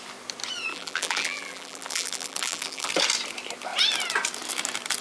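Bengal kittens mewing: about three short, high-pitched mews whose pitch bends up and down, mixed with scattered sharp clicks and knocks.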